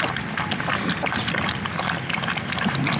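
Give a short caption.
Several puppies lapping milk from a shallow foam tray: a rapid, irregular stream of small wet clicks and slurps.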